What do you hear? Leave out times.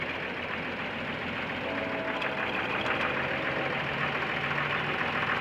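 1966 Case 930 loader tractor's engine running steadily as the tractor is driven.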